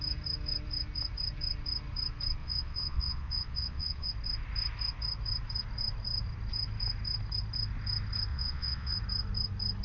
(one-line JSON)
{"title": "Niévroz, Locusts near the Henri Bridge - Criquets vers le Pont Henri", "date": "2011-04-30 16:25:00", "description": "Niévroz, Locusts near the Henri Bridge.\nCriquets vers le Pont Henri.", "latitude": "45.83", "longitude": "5.07", "altitude": "183", "timezone": "Europe/Paris"}